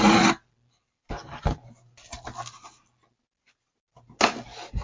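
Cardboard shipping box being torn open: the tear strip rips along the box's edge for about the first half second. Scraping and rustling cardboard follows as the flap is lifted and handled, with a dull knock near the end.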